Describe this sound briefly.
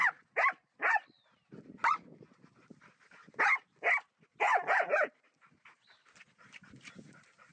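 Dogs barking excitedly in rapid volleys of short, sharp barks at a turtle they have cornered, with panting in the gaps.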